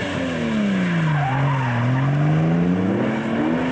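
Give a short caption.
BMW E36 competition car driven hard through a cone course on wet asphalt, its engine revving up and down with the throttle over tyre noise from the slide.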